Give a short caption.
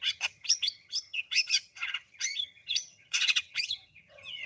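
Long-tailed shrike (cendet) singing.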